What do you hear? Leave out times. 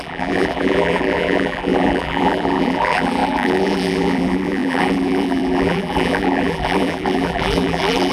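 85cc two-stroke motocross bike engine, heard from on board, revving up and dropping off again and again as the rider accelerates, shifts and backs off through the turns.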